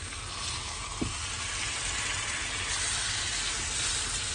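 Chicken and potato curry sizzling in a frying pan as a wooden spatula stirs it, with one light knock about a second in.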